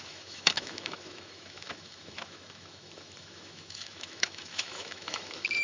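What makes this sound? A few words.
metal detector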